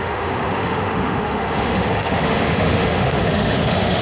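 Wind rushing over the microphone of a bicycle-mounted camera while riding: a steady low rumble that slowly grows louder.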